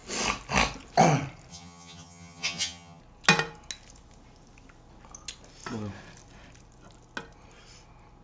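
Chewy, sauce-coated jjolmyeon noodles being stirred and lifted with a wooden spoon in a large bowl and served onto a small plate: a handful of separate wet, sticky food sounds, with light knocks of the spoon and dishes.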